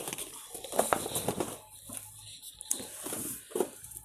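Packaged T-shirt boxes being handled and moved: irregular light knocks and rustles of cardboard and plastic, with brief faint voices.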